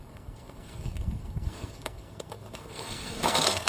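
Rubbing and scraping of hands handling gear on concrete, with a few faint clicks about halfway through and a louder scrape near the end.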